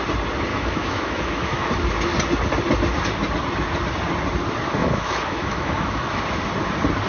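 Steady rumbling running noise with a faint steady tone and a light, scattered clatter.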